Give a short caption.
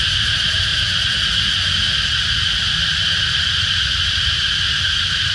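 Steady, unbroken drone of forest insects, with a low rumble underneath.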